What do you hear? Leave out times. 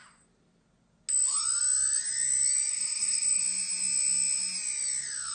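Quadcopter brushless motors spinning without propellers under Arduino throttle control, making a high electric whine whose pitch falls, rises and falls again with the throttle.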